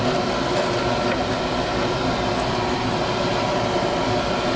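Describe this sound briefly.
Spray booth extraction fan running steadily, a constant hum with a few faint clicks from the plastic body being handled.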